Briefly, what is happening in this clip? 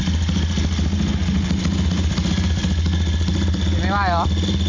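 Honda Tiger's single-cylinder four-stroke engine idling steadily through an aftermarket stainless exhaust, loud and even throughout.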